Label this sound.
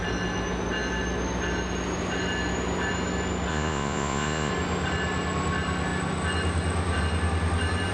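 train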